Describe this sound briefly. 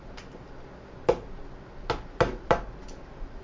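Wooden mallet striking a chisel in a long series of sharp knocks, chipping bark off the live edge of a wood slab.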